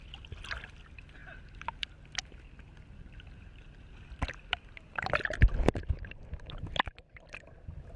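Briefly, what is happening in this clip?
Sea water sloshing, splashing and gurgling around a camera held at and just under the surface, with scattered sharp clicks and knocks.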